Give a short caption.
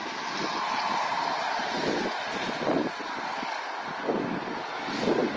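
Road traffic on a wet road: lorries and cars going by with a steady hiss of tyres on wet tarmac over engine noise.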